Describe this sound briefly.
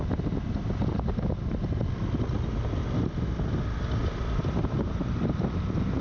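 Wind rushing over the microphone of a moving motorcycle, with the 2018 BMW R 1200 GS's boxer-twin engine running beneath it at a steady cruise.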